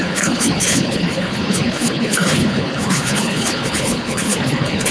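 Felt-tip marker writing on sketchbook paper: faint, quick scratchy strokes, several per second.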